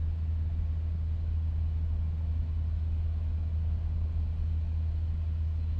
Soundscapes > Urban
Driving In A Vintage Taxi - Cuba on the way to Vinales
Taxi, Cuba, Vinales, A, way, Driving, Vintage, In